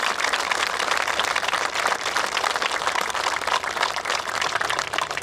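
Crowd applauding: many people clapping at a steady level.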